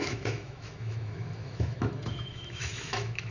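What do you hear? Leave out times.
Raw fish pieces being handled in a stainless steel bowl, with a few sharp clinks and knocks against the steel, over a steady low hum.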